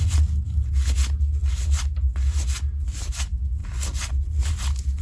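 Cardboard 1985 Topps baseball cards sliding against one another as a stack is thumbed through by hand: a quick run of short papery swipes, over a low steady hum.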